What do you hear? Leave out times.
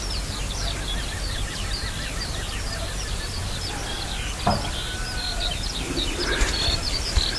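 Eurasian skylarks singing: a faint, unbroken stream of rapid high chirps and trills, with a few thin whistles mixed in.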